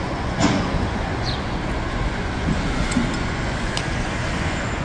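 Downtown street ambience: a steady rumble of road traffic, with a single sharp knock about half a second in and a few faint clicks later.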